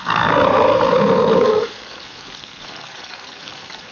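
An alligator roars once, a loud rough call of about a second and a half starting just after the beginning, followed by a quiet steady background.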